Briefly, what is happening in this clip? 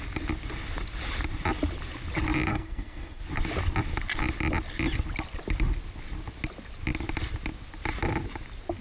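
Small choppy waves lapping and slapping against the hull of an anchored jet ski, with irregular knocks and clicks.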